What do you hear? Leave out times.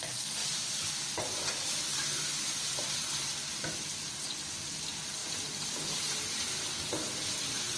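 Sliced onions sizzling in hot oil in a karahi, stirred with a wooden spoon that scrapes and knocks against the pan now and then.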